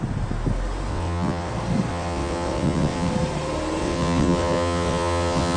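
Subaru Legacy Touring Wagon Blitzen's EJ20 flat-four exhaust, heard at the tailpipes as the engine is revved in neutral. The pitch climbs slowly for about three and a half seconds before the throttle is let off near the end. Wind buffets the microphone throughout.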